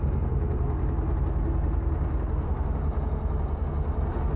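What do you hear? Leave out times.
T-25 tractor's two-cylinder air-cooled D-21 diesel running loud, heard from inside the cab while driving.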